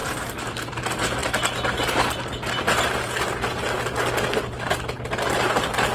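Plastic packing wrap rustling and crinkling in a cardboard box as hands dig through it, in an uneven run of small crackles.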